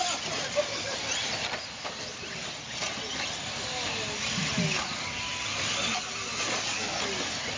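Electric 4WD short-course RC trucks racing on dirt, their motors whining and rising and falling in pitch as they accelerate and brake, over a steady hiss of tyres and gravel.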